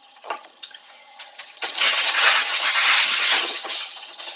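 Thin plastic sheet from a refrigerated pie crust being crumpled by hand, a dense crinkling for about two seconds that starts near the middle and fades out.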